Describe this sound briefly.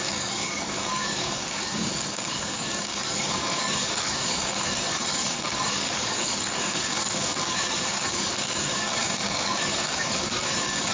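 Green coffee beans tumbling in the rotating steel drum of a 3 kg Mill City coffee roaster, a dense, steady rattling clatter.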